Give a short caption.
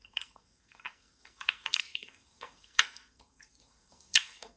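Wet mouth sounds of soft jelly and pudding being eaten: scattered small clicks, smacks and squelches.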